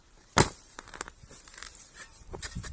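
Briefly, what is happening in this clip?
A steel spade driven into turf to dig out an elecampane root, crunching and tearing through soil and grass roots in sharp strokes, three loud ones with smaller crackles between.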